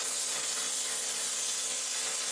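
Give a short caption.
A power tool abrading metal, giving a steady harsh hiss.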